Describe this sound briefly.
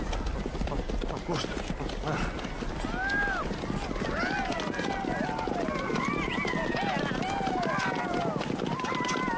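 Horses' hooves clattering fast and close together.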